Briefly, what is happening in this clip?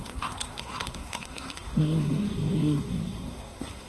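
Tabby cat growling low over a freshly caught pigeon as it eats.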